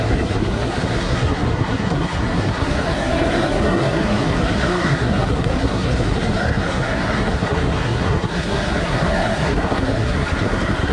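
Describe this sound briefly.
Rotax Max Senior 125 cc single-cylinder two-stroke kart engine at racing speed, its revs rising and falling again and again through the lap, heard from a helmet-mounted camera.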